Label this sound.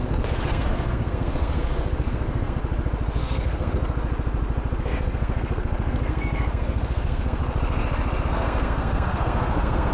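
motorcycle engine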